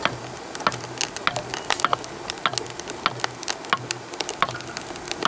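Wood fire crackling inside a Lixada folding wood-burning stove: sharp, irregular pops, about two a second. Near the end come a few short falling tones.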